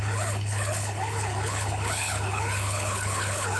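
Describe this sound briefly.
Electric motor and gear drive of an RC4WD Trail Finder 2 scale RC truck whining under a steady low hum, the pitch rising and falling with the throttle.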